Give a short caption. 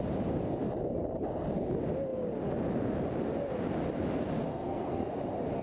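Strong wind rushing over the action camera's microphone as a tandem paraglider flies through steep banked turns, a dense, steady, low rush, with a few faint brief voice sounds above it.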